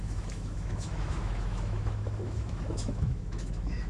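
A boat's engine running with a steady low drone, wind buffeting the microphone, and a few sharp clicks.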